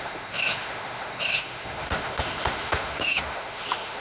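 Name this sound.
sand mould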